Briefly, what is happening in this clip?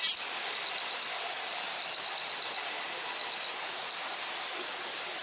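Birds chirping and insects trilling in a fast pulsing rhythm.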